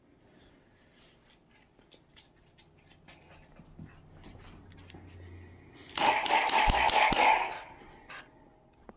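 A small white terrier puppy making play noises close to the microphone during rough play: soft scuffling and a low, steady sound, then a loud, harsh burst about six seconds in that lasts about a second and a half.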